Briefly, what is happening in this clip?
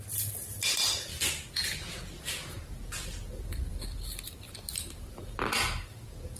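Small plastic containers being handled, clicking and clattering, while glitter is shaken and tapped out of them into a glass dish.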